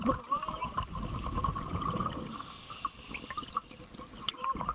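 A scuba diver's breathing heard underwater: rumbling exhaled bubbles, and a hiss of inhalation through the regulator about two and a half seconds in. A steady thin whine runs underneath.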